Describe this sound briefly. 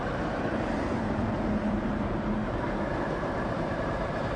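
Heavy lorries and cars passing by in a slow convoy: a steady rumble of diesel engines and tyres on the road.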